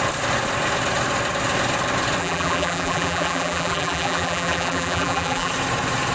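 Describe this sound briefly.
Organic-waste chopper with twelve blades, driven by a single-cylinder diesel engine, running steadily while it shreds organic waste into compost.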